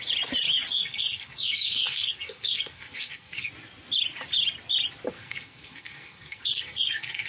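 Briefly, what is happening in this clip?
Small birds chirping over and over, short high calls in quick succession, while a claw hammer drives nails into plywood: single knocks and several quick runs of strikes.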